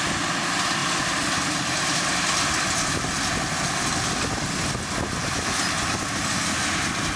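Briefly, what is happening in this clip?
Fendt 942 tractor's engine working under load while pulling a Massey Ferguson 2290 large square baler, with the baler's pickup and plunger running.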